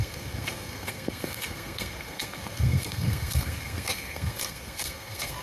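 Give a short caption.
Hand hedge shears snipping ficus topiary foliage.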